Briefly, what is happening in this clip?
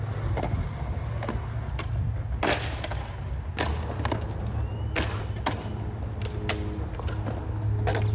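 Skateboard wheels rolling on hard ground.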